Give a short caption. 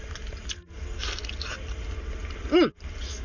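Close-miked eating of rotisserie chicken: wet chewing and tearing of the meat, with scattered mouth clicks over a steady low hum.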